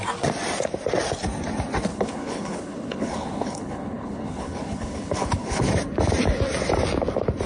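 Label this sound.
paper bag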